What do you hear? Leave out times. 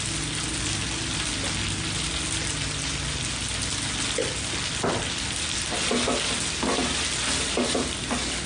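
Spaghetti and tuna sizzling steadily in a hot frying pan, with scattered taps and scrapes as a silicone spaghetti server stirs and tosses the noodles against the pan.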